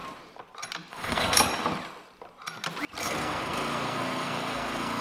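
Toro push mower's Briggs & Stratton engine pull-started for its first start ever, on fresh gas and oil: the recoil starter is pulled, the engine catches about three seconds in and then runs steadily.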